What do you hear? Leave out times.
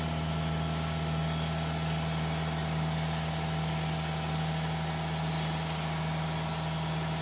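TimberKing 2000 band sawmill running steadily as its water-lubricated band blade cuts through a red elm log.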